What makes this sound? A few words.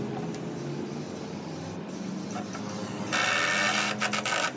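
drill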